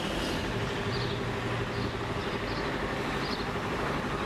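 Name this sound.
city ambience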